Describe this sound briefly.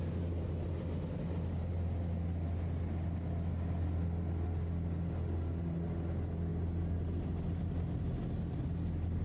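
Engine and propeller of a light single-engine propeller aircraft droning steadily, heard from inside the cockpit.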